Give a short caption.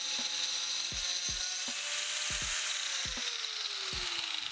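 Angle grinder with a 115 mm tungsten-carbide-grit wood-cutting disc running and cutting through a board of lapacho hardwood, with a loud, steady high hiss.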